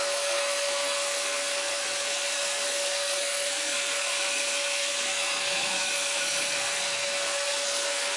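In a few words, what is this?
handheld vacuum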